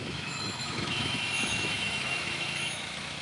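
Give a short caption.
Busy street traffic: three-wheeler auto-rickshaw engines and motorbikes running and accelerating, with voices and occasional short horn beeps.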